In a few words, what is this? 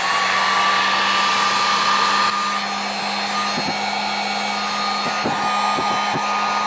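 heat gun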